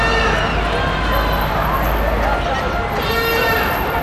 Aníbal Troilo, CABA, Argentina - Troilo Campeón
Argentina le gana a Nigeria
26 June 2018, ~17:00